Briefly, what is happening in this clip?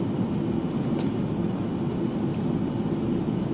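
Steady cabin roar of an Airbus A330 airliner in flight, engine and airflow noise heard from inside the cabin.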